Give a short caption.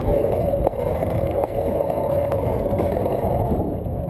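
Wind rush and road noise on a GoPro Hero2 riding on a moving bicycle.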